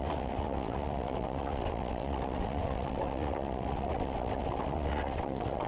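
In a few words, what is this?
footsteps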